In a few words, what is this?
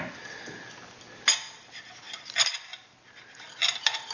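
cutlery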